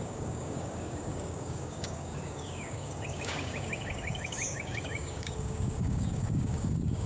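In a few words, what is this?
wind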